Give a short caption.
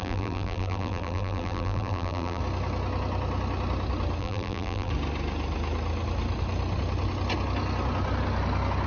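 An engine running steadily.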